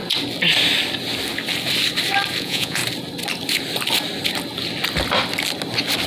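Close-up eating sounds: a person chewing a burger and fries, with wet mouth noises and scattered small clicks and crackles.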